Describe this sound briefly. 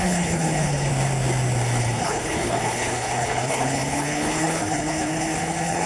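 Race car engine heard onboard from the open cockpit, with wind rush throughout.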